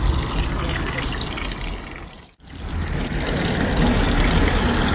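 Water trickling into a stone fountain basin, a steady splashing hiss. It fades and drops out briefly about two and a half seconds in, then comes back.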